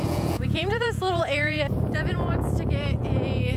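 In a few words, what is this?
car engine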